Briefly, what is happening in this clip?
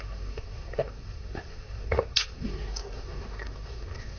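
Close-miked chewing of a mouthful of beef rendang.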